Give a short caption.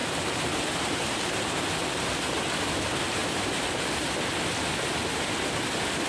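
Heavy rain falling steadily on a flooded street, a dense even hiss.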